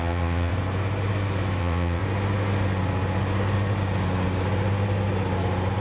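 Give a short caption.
Large tractor diesel engine running steadily at constant speed, with a slight regular wavering in its note.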